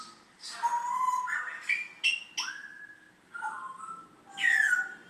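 African grey parrot whistling and calling: a run of short whistled notes with some clicks, stepping up in pitch about one and a half to two and a half seconds in, then a loud falling whistle near the end.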